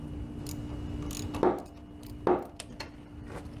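A 10 mm wrench clinking against the distributor clamp of an air-cooled VW 1500 engine as the clamp is loosened: two sharp metallic clicks a little under a second apart, with a few lighter ticks after.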